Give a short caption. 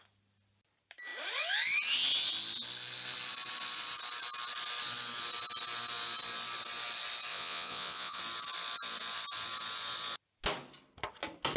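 Angle grinder with a cutoff disc spinning up with a rising whine.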